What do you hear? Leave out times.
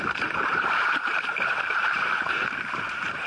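Water splashing and sloshing against a small boat's side as a large grouper is handled at the surface, over a steady high-pitched whine.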